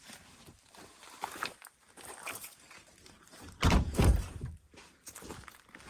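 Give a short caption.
Car doors being shut.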